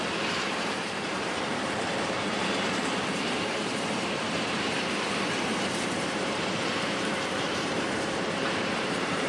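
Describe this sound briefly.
Freight train of open-top coal wagons rolling past close by: a steady heavy clatter of wheels on the rails and rail joints, with a thin steady squeal from the wheels on the curve.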